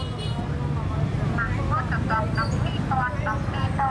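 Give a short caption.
Busy street-market ambience: many voices talking at once over the steady low running of motorbike engines.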